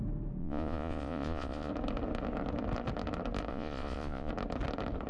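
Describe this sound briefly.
Camaro SS's 6.2-litre V8 through a Corsa cat-back exhaust.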